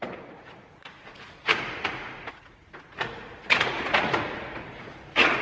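Plastic radiator fan shroud being worked loose and pulled up out of a Mitsubishi Triton's engine bay: a run of irregular knocks and clunks, about half a dozen loud ones, each with a short echo.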